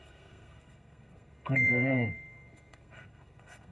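A single high ding, a clear bell-like tone that starts sharply a little under two seconds in and fades away over about a second, heard together with a short spoken phrase; otherwise near silence.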